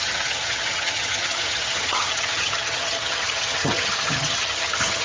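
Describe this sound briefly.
Tuna steaks sizzling steadily in oil and a pan sauce in a skillet.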